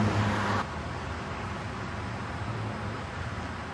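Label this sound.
fountain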